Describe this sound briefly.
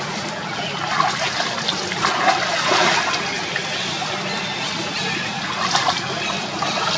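Water splashing and trickling as a monkey swims in a shallow pond, with short surges of splashing.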